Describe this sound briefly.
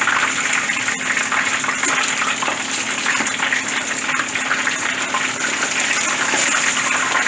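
Battered whole porgy shallow-frying in a pan of hot oil: a steady, dense sizzle and crackle that grows slightly louder over the stretch.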